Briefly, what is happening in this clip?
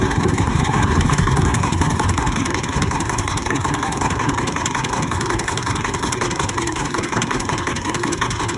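Small engine of a cart-mounted sugarcane juice crusher running steadily and driving the crushing rollers.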